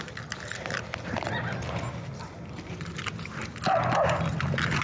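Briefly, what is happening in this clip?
A German Shorthaired Pointer spinning in circles with a rope toy in its mouth: paws scuffing on the dirt and collar tags jingling, with a few brief louder scuffles.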